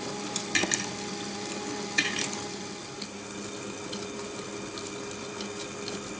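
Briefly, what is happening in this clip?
LEGO Great Ball Contraption module running: its electric motor and gear train give a steady hum over a constant rattle of plastic parts.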